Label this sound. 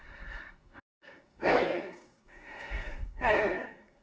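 breathing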